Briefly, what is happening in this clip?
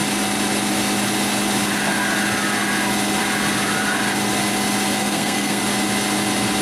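Powered-up Kitamura Mycenter 1 vertical machining center running with a steady mechanical hum and a constant low tone.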